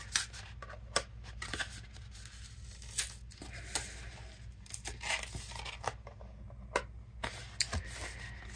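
Light, irregular clicks and taps of thin metal cutting dies being set down and shifted on a die-cutting plate, with some paper handling, over a faint low hum.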